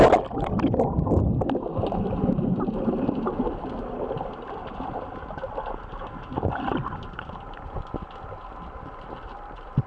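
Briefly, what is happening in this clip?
Water sloshing and splashing at the surface.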